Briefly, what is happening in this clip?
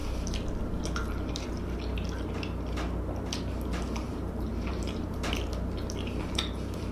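Eating sounds: wet chewing and mouth smacks, with scattered light clicks of wooden utensils against the dishes, over a steady low hum.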